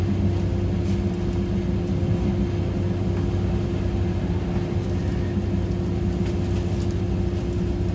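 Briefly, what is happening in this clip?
Regional express train running at steady speed, heard from inside the carriage: a constant low rumble of wheels and running gear with a steady hum.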